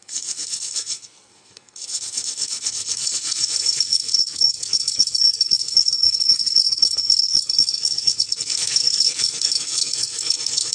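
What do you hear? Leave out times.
Hand-drill spindle spun back and forth between the palms, its tip grinding in the socket of a goldenrod gall hearth: a steady, high, hissing friction rub with rapid flutter.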